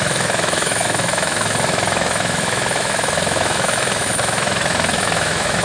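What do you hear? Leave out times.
Fire-service rescue helicopter running on the ground close by with its rotors turning: a loud, steady rotor and engine noise with a constant high turbine whine.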